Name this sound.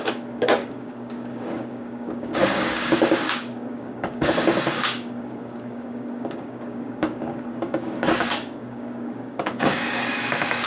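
electric screwdriver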